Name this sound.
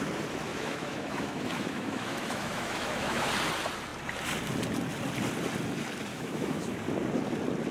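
wind and water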